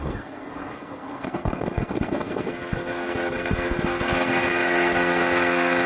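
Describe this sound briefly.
Outboard motor driving a small fishing boat under way, with water rushing along the hull.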